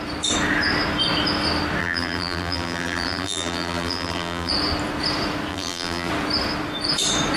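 A few sharp glass clinks, a second or more apart, as a conical flask is swirled under a burette tip during a titration, over a faint repeating high chirp and a low steady hum.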